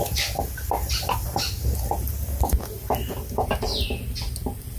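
Light, irregular clicks and knocks from a clay pot of atole being stirred over a crackling wood fire. One short falling bird call comes about three and a half seconds in.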